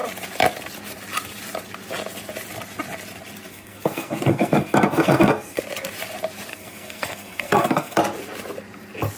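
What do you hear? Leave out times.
A clear plastic cup being washed in a stainless steel sink: irregular knocks and clatters of plastic on steel, with scrubbing and sloshing.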